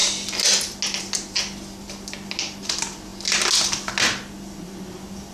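Plastic ice cube tray being twisted, the frozen cubes cracking loose in a string of sharp, irregular cracks and clicks that die away in the last second or so.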